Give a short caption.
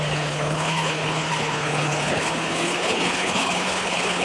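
Toyota 22RE four-cylinder engine in a first-generation 4Runner revving hard under load as the truck claws up a steep sand hill.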